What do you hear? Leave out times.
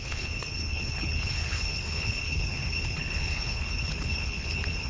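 Insects buzzing steadily in one high, unbroken tone over a low rumble, with a few faint ticks of leaf litter.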